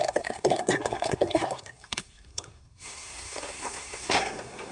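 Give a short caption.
Liquid pouring into a container in stretches.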